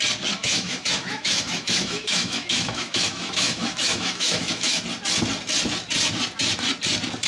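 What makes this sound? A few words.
scraping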